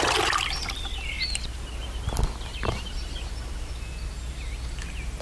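A crappie splashing into a bucket of water as it is dropped in, a brief burst of sloshing at the start. Two sharp clicks follow a couple of seconds later, and a bird chirps repeatedly with short falling notes in the background.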